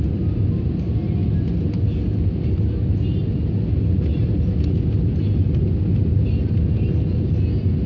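Steady loud rumble of an airliner's cabin noise heard from a window seat by the wing: the engines and the rush of air during the descent to land, with the flaps extended.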